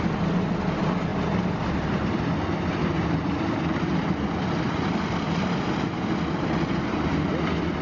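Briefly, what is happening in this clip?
Istobal M1 rollover car wash running its brush wash: large rotating brushes scrubbing a car, with the machine's motors running.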